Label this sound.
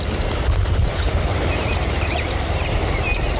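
wind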